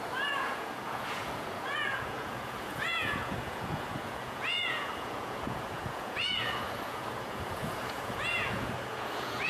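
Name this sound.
cat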